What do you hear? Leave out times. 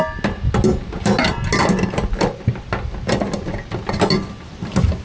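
Water running out of a washing machine's drain filter as it is unscrewed, splashing into a steel bowl and onto a towel on the floor.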